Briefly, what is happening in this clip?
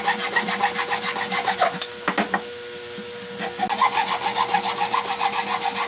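Hand saw cutting into a wooden block in four spells of quick rasping strokes, with short pauses between them and a few knocks. A faint steady hum runs underneath.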